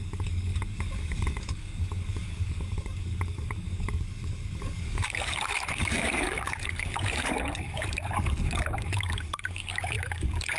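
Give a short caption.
Shallow stream water gurgling and splashing around a GoPro in its waterproof housing, held at the surface and dipped under. A muffled low rumble runs throughout.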